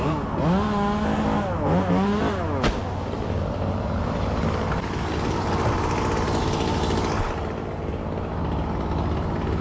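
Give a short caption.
Chainsaw running and revving up and down several times.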